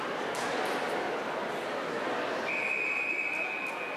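Swim referee's long whistle: one steady high blast of about a second and a half, starting past the middle, the signal for swimmers to step up onto the starting blocks. It sounds over a steady hubbub of crowd chatter.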